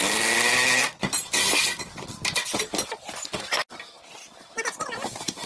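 Cordless impact wrench running in one burst of about a second, spinning a wheel nut off a tractor's rear wheel hub. Scattered metal clanks and knocks follow as the nuts and wheel are handled.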